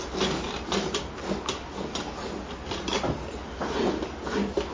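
Hand-milking a Gir cow: milk squirting in short, rhythmic spurts into a steel bucket already part full of frothy milk, about two strokes a second.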